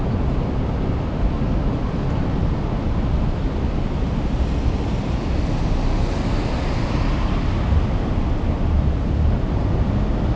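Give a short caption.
Wet city street ambience.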